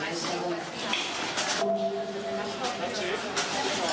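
Indistinct chatter of several people in a large, echoing indoor hall. A drawn-out pitched sound lasts about a second near the middle.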